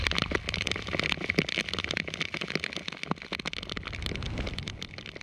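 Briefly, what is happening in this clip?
Water sound picked up by an action camera in its waterproof housing underwater and at the surface.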